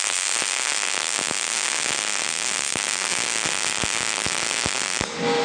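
MIG welding arc from an HTP Pro Pulse 200 running .030 wire, hissing steadily with frequent sharp crackles and pops as a bead is laid. The arc cuts off suddenly about five seconds in, leaving a quieter steady hum.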